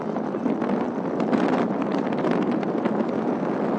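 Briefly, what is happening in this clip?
Steady rushing of wind on the microphone mixed with road noise from a moving vehicle, with a few light knocks scattered through it.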